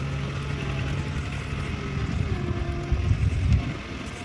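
Kubota DC-70 rice combine harvester's diesel engine running steadily, with a steady hum, and a brief louder, rougher low rumble about three seconds in.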